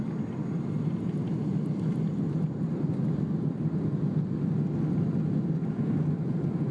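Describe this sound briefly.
Boeing 777 jet engines in reverse thrust during the landing rollout, heard from inside the cabin.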